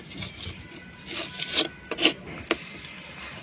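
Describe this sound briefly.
Serrated blade scraping and rasping across a soft white shale slab in repeated uneven strokes, shaving off powder and flakes.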